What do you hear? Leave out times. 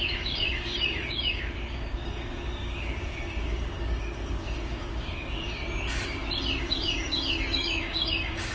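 Water spilling over a low river dam, heard as a steady low rush.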